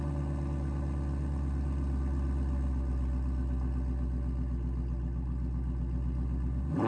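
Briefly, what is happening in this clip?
Shelby GT350's 5.2-litre flat-plane-crank V8 cold-starting through its quad-tip exhaust.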